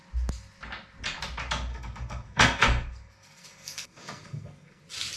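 An apartment's front door being shut and handled: a sharp knock about half a second in, clunks and rattling, and a louder thump about two and a half seconds in, then a few smaller clicks.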